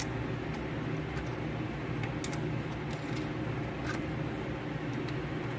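A steady low hum, over which come a few faint clicks and light rubbing as hands press the factory rubber shift boot down over a short-throw shifter base.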